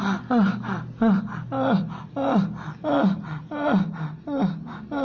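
A man gasping for breath over and over, each gasp a short cry that falls in pitch, just under two a second, the laboured breathing of someone lying badly hurt.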